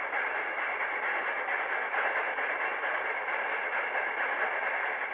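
Marx 994 tinplate steam locomotive and its freight cars running around a loop of tubular O27 track. The electric motor, gears and wheels make a steady whirring rattle on the metal rails.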